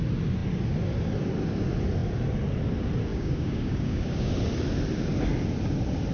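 Steady low rumbling noise of wind buffeting the microphone, over rushing river current below a dam spillway.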